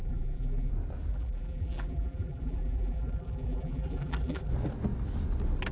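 Steady low rumble of engine and road noise heard inside the cabin of a BMW 135i while it is driven, its N55 3.0-litre turbocharged straight-six running under light load. A few light clicks come in the second half.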